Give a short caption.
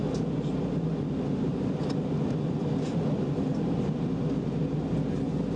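Jet airliner cabin noise at a window seat over the wing: the steady low drone of the engines and rushing air during the descent for landing.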